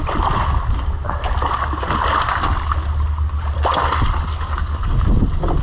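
A hooked fish splashing and thrashing at the water surface below a pier, with a sharper splash about three and a half seconds in. A steady low rumble of wind on the microphone runs underneath.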